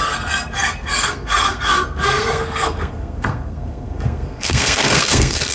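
Steel knife blade rasping in a slot of a Henckels self-sharpening knife block, several short rubbing strokes. Then a click, and a dense rustle of packaging for the last second or so.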